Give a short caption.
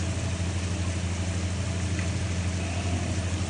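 Prawns searing in hot oil in a pan, a steady frying sizzle over a low steady hum.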